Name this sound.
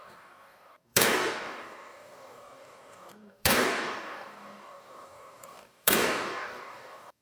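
nail gun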